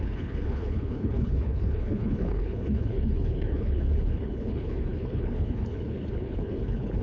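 Jeep Gladiator's engine and drivetrain rumbling steadily at low speed, heard from inside the cab as the truck drives slowly over bare rock.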